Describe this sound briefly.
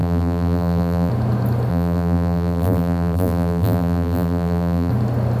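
Argentine black and white tegu eating chopped raw meat and greens from a tray: soft wet chewing.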